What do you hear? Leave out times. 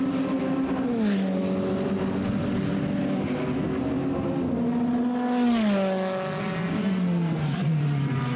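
Racing car engines running at high revs as several cars pass, one after another. Each time, the engine note falls in steps.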